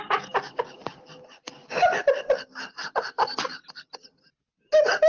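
A woman laughing in runs of short repeated bursts, breaking off briefly about three and a half seconds in, then laughing again near the end.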